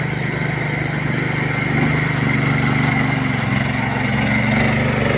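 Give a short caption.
Engine of a homemade karakat, a big-tyred amphibious ATV, running under way.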